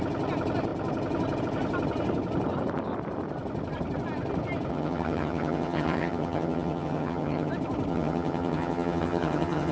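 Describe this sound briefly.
Motorboat engine running steadily while the boat is under way, a constant drone, with people's voices faint beneath it.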